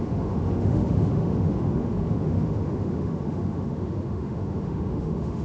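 Mazda NC Roadster driving along at steady speed with the top down: a steady low rumble of engine and road noise in the open cockpit, swelling slightly about half a second in.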